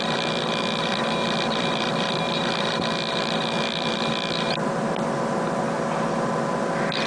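Steady electrical room hum with a high whine that drops out about four and a half seconds in and comes back near the end; two faint clicks.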